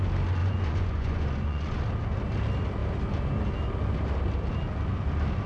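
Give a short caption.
The 12-ton tracked unmanned RACER Heavy vehicle running, heard from on top of its hull: a steady low rumble of drive and tracks.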